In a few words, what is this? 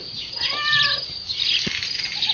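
cat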